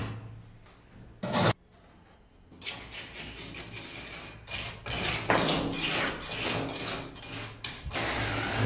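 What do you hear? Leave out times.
A steel trowel scraping and dropping wet concrete among steel rebar in a slab form, in several bursts of scrapes and knocks.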